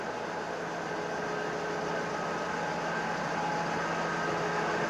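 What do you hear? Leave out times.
Two diesel-electric locomotives, 4107 and 4505, hauling a passenger express past at low speed, their engines running under power with the rumble of the train rolling on the rails.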